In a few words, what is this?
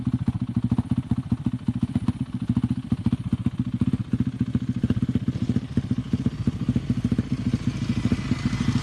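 dirt bike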